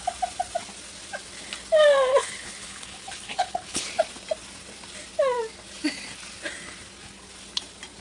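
Domestic hen clucking in short, repeated low notes as she pecks around, with two louder, longer cries falling in pitch, about one and a half and five seconds in.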